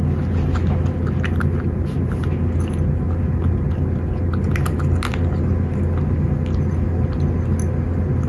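A domestic cat eating dry kibble from a bowl: scattered crisp crunches as it chews, the loudest about four and a half seconds in, over a steady low hum.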